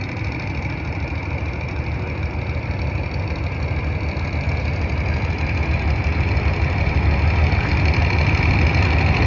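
Diesel engine of a vintage semi-tractor running as the truck drives slowly, a steady low rumble that grows louder toward the end.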